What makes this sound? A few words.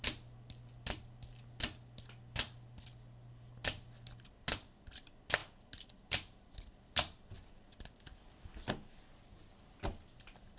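trading cards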